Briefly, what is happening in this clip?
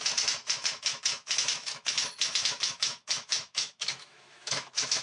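Olympia SGE 35 electric typewriter being typed on fast: a dense, rapid clatter of typebars striking the platen in long runs, broken by brief pauses a few times.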